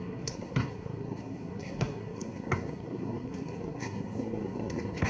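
Basketball bouncing on a concrete driveway: about five sharp thuds at uneven intervals over a steady low hum.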